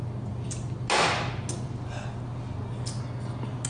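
A single sharp knock about a second in, fading over about half a second, with a few faint clicks and a steady low hum.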